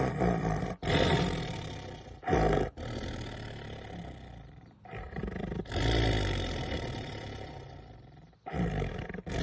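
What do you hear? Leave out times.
Tiger snarling and roaring while guarding a pile of raw meat: a run of about eight loud outbursts, each tailing off before the next.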